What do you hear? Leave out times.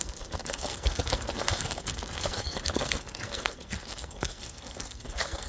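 Mountain bike running fast down a rough dirt trail: a dense, continuous rattle and clatter of the bike and its tyres over stones and roots.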